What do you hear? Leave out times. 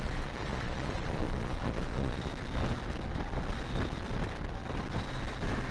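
BMW K1200R Sport's inline-four engine running at a steady cruise, half buried under heavy wind rush on the microphone.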